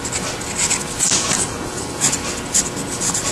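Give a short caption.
Pencil scratching quietly across graph paper as lines are drawn, in a series of short strokes with a couple of sharp taps of the lead on the paper.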